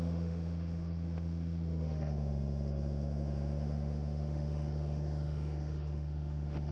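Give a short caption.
Site dumper's diesel engine under load as it is driven along a road.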